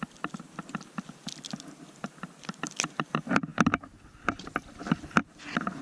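Rapid, irregular clicks, taps and rustles of hands handling a small mackerel and fishing tackle right next to a chest-mounted camera.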